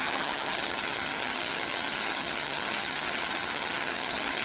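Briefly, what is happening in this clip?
Fast, turbulent floodwater in a river rushing steadily, a continuous even noise of water.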